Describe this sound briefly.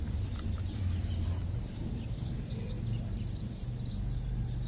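Steady low outdoor background rumble, with small birds chirping now and then throughout.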